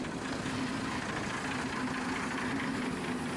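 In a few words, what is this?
diesel railcar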